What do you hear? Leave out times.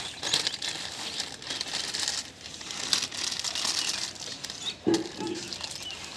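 Plastic bag crinkling and rustling as it is handled, an irregular run of crackles.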